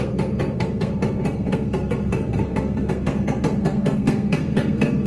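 Yamaha RX100's two-stroke single-cylinder engine idling through a silencer modified with a lengthened perforated baffle pipe, a steady, even stream of rapid exhaust pulses.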